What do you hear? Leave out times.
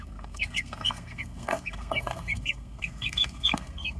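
Chickens clucking while they peck cooked rice from a plastic tub.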